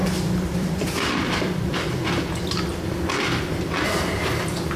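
A few short, soft clicks and rustles of small sweets being picked over by hand, the clearest about a second in and about three and a half seconds in, over a steady low hum.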